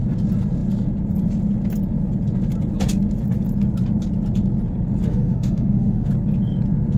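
Steady low rumble of an airliner's cabin, its jet engines and airframe running before the plane is airborne, with a few faint clicks.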